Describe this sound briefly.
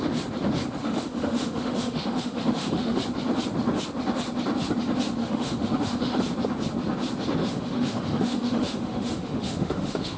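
A steam-hauled train on the move, heard from an open carriage window: the S&DJR 7F 2-8-0 locomotive working with a quick, regular beat over the steady running noise of the coaches on the rails.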